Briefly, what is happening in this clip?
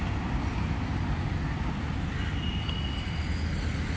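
Steady city street traffic noise: a low rumble of passing vehicles under a constant hiss.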